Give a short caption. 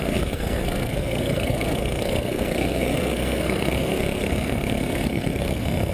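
Go-kart engine running at racing speed, heard close from the kart's onboard camera, loud and steady.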